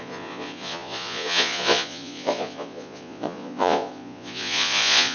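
Cardboard knife box being opened and handled: scattered taps and scrapes, with one sharper knock about four seconds in. Plastic bubble wrap then crinkles as it is handled.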